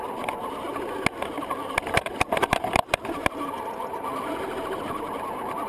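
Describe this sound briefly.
Axial SCX10 Honcho 1/10-scale electric RC crawler on the move: a steady whine from its electric motor and gear drivetrain that wavers a little in pitch with the throttle. Frequent clicks and knocks run through it as the chassis jolts over dirt and ruts.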